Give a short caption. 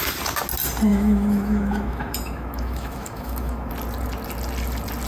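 Plastic meal-kit pouches and wrapping crinkling and rustling in repeated bursts as they are handled and unpacked.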